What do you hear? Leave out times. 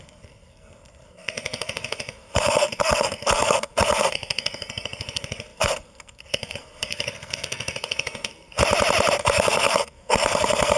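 Airsoft electric guns firing full-auto bursts: rapid trains of clicks, some loud and some fainter.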